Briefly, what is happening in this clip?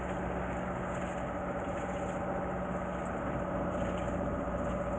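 Fishing boat's engine idling: a steady hum with a fixed tone that does not change.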